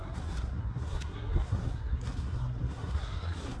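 Soft footsteps on wet grass, a step every half second or so, over a steady low wind rumble on the microphone.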